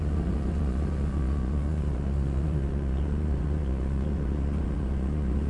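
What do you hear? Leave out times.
A Honda PCX scooter's single-cylinder engine running steadily while riding along, with an even, unchanging drone.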